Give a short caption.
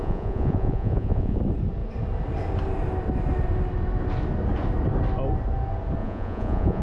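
Suspended swinging gondola ride car running along its overhead track: a steady, loud rumble with rattling from the wheels on the rail and a faint steady whine.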